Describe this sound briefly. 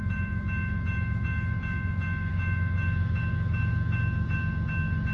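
Railroad grade-crossing bell ringing in a fast, steady rhythm. Under it.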